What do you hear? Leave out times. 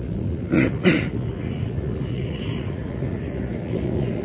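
Open-air ambience beside a water-hyacinth-choked pond: a steady low rumble of wind on the microphone under a constant high thin whine and scattered faint short chirps.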